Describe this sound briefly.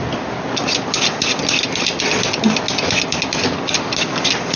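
Kitchen knife cutting into a whole watermelon.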